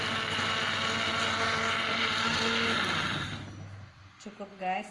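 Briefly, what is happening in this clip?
Electric kitchen blender running at a steady pitch, coarsely grinding shallots, garlic, curly red chillies and tomato with water into a chilli paste.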